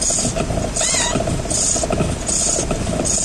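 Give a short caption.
A nursing mother cat purring faintly.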